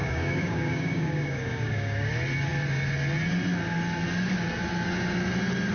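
Snowmobile engine running as the sled travels over snow. Its pitch dips and rises with the throttle a few times, then holds steady and a little higher from about three and a half seconds in, with a steady high whine above it.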